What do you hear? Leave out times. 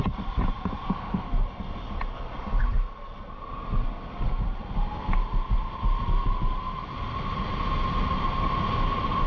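Electric go-kart's motor whining, its pitch rising and falling with speed, over a steady low rumble and frequent knocks from the kart running on the track.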